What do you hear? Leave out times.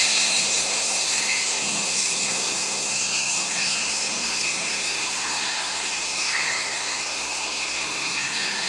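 A steady, airy hiss with no clear source of its own, much like air rushing from a blower or vent.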